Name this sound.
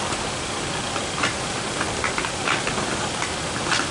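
plastic figure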